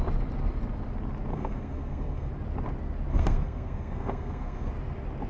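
Steady low rumble of a car driving on a wet road in heavy rain, as picked up by a dashcam microphone: tyre, spray and wind noise. A sharp knock stands out about three and a half seconds in.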